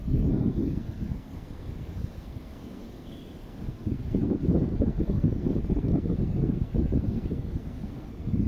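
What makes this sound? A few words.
wind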